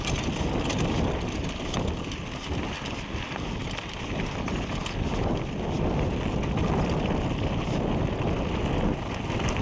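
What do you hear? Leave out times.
Mountain bike running fast down a rocky trail: tyres crunching and rattling over loose stones, with heavy wind noise on the rider-mounted camera's microphone.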